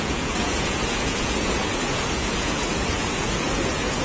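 Steady rushing of muddy floodwater pouring over a road that heavy rain has turned into a stream.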